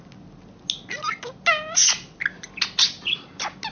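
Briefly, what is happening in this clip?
Budgerigar chattering to itself: phrases of sharp chirps, clicks and short warbled whistles that glide in pitch, with brief pauses between.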